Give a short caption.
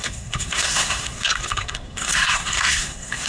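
Small folding shovel digging into leaf-strewn, stony forest soil.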